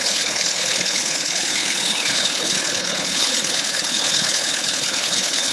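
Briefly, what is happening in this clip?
An 8 hp single-cylinder four-stroke gas engine converted to steam, running steadily with a rapid, even beat while it drives a belted induction motor as a grid-tied generator. Its exhaust steam jets out with a loud, steady hiss.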